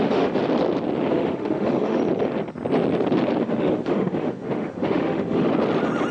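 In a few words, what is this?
horse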